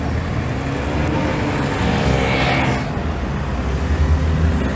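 Road traffic on a city street: a car passes close, loudest about two to three seconds in, over a steady low rumble of traffic.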